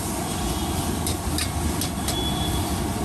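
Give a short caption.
Steel ladle scraping and clinking against a steel wok as gobi manchuri is stirred, with irregular sharp knocks, over a steady low rumble of road traffic.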